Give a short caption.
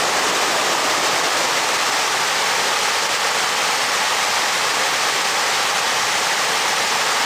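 Storm-swollen creek in full flow, muddy floodwater rushing over rock ledges and a rock waterfall.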